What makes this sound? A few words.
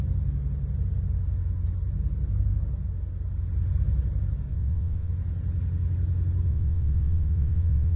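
car exhaust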